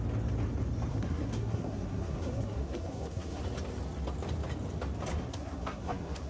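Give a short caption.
Toy train running on its small track, heard from on board: a steady low hum.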